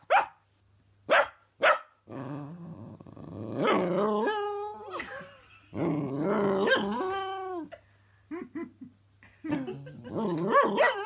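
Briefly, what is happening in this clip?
Cocker spaniel puppy barking and howling: short sharp barks in small clusters alternate with long wavering howls that rise and fall in pitch.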